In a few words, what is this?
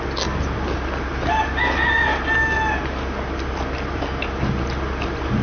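rooster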